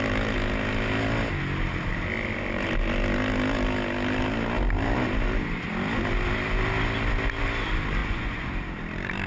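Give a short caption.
Racing quad's engine heard from a camera mounted on the quad, revving up and down as the rider works the throttle over the track, with a rushing noise over the microphone.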